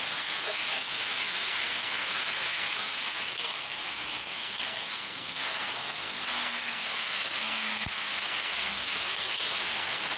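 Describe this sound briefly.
Chinese water spinach stir-frying in a wok: a steady sizzle, with the metal spatula now and then scraping and knocking against the pan.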